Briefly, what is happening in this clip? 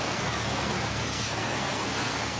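A boat's engine running steadily under way, a low even hum, under loud rushing wind and water noise.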